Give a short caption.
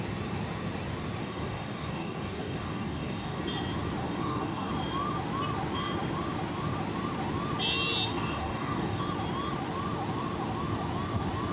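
Ambulance siren in a fast yelp.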